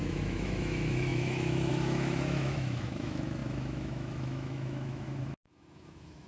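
Small motorcycle engine of a three-wheeled mototaxi running close by with a slight rise and fall in pitch. It cuts off abruptly about five and a half seconds in, leaving quieter street noise.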